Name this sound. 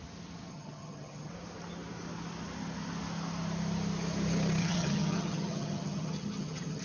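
vehicle engine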